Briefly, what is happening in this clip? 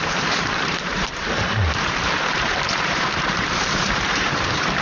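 Steady rain falling, with scattered sharp clicks of drips and a few low thumps.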